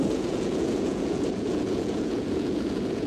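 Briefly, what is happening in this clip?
Ocean surf and wind on the microphone make a loud, steady low rumble.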